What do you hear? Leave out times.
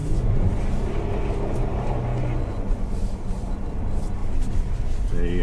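Engine and tyre noise inside the cabin of a Ford 4x4 being driven on ice and snow, the engine note rising and falling as the throttle is worked.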